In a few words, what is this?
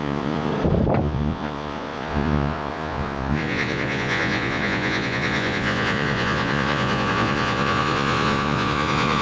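vehicle engine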